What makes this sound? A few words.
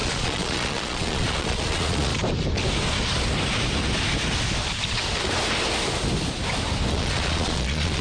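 snowboard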